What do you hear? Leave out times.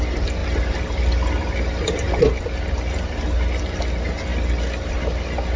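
Water poured slowly into a glass fishbowl to top it off, a gentle trickle with drips, over a steady low hum.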